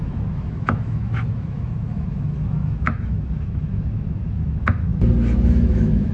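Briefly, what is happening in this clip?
Kitchen knife chopping garlic cloves on a wooden cutting board.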